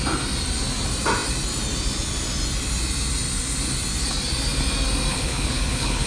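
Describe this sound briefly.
Small toy quadcopter (Nova drone) flying, its four propellers giving a steady whirring hiss with a faint, wavering high motor whine.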